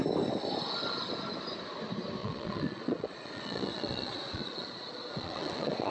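Articulated BVG city tram passing close by on its rails: the wheels rumble and knock over the track, with a thin, high squeal of wheel on rail.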